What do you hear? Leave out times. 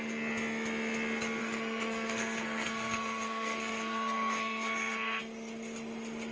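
Band saw running with a steady motor hum while its blade cuts through wooden planks.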